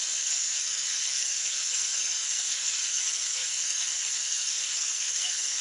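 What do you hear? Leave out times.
Diced chicken breast sizzling steadily in an electric skillet, an even hiss that holds at one level throughout. A few faint knocks come through now and then.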